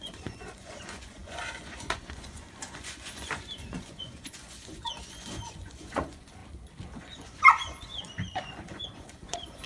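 Dogs moving about on dirt with small rustles and clicks, and one short, loud yip from a dog about eight seconds in.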